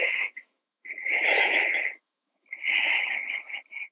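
Deep, audible breathing of a man holding a yoga pose: three long breaths in and out, each about a second long, with short pauses between them.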